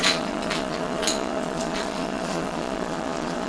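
Steady mechanical hum with a thin, faint steady whine, and a couple of faint clicks about half a second and a second in.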